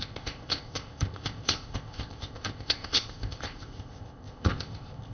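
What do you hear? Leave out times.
Tarot cards being shuffled by hand.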